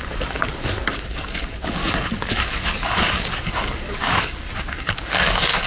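Gloved hands scraping and clawing dry soil and dead plant litter away from a thick tree root: irregular scratching and rustling with a few sharp clicks, busier near the end.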